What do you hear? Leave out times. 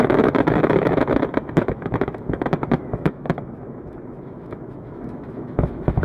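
Aerial fireworks display: a rapid run of sharp bangs from bursting shells over a rumbling background.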